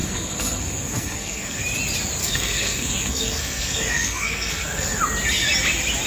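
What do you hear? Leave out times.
Assorted bird chirps and short whistles over a steady high insect hum and a low outdoor background rumble. The calls come scattered throughout.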